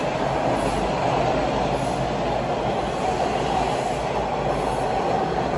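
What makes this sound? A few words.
subway train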